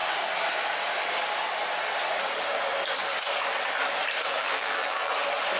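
Wet, soapy cloths squishing and sloshing in a plastic basin of water as gloved hands knead them, over a steady hiss. From about halfway through come several short, sharper squelches and splashes.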